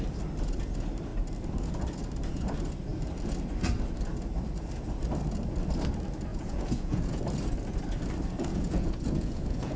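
White Pass & Yukon Route narrow-gauge train rolling along the track, heard from an open flatcar: a steady rumble of wheels on rail with scattered sharp clicks and clanks.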